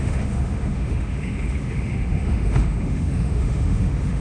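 Engine and road rumble inside the cabin of a moving car, steady, with one brief knock about three seconds in.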